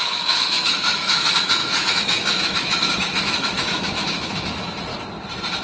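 A 16mm-scale live-steam garden railway train running past close by. The locomotive hisses steam and the wagon wheels click rapidly and rhythmically over the track, fading gradually as the train of coal wagons rolls by.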